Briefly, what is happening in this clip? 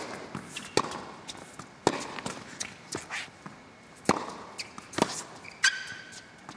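Tennis rally on an indoor hard court: a serve.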